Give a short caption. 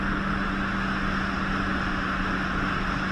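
Sea-Doo RXP-X 260 jet ski engine running at a steady cruise, its drone dropping or rising slightly a few times as the throttle is eased and reopened. A steady rush of wind and water runs underneath.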